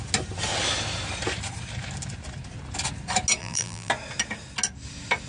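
Steel open-end wrenches clinking against the fuel filter fitting and fuel-line nut as they are fitted and positioned: a scatter of light metallic clicks, most of them in the second half, over a low steady hum.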